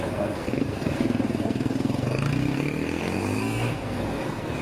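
Motorcycle engine accelerating: its pitch rises steadily from about a second in until nearly four seconds in, then drops.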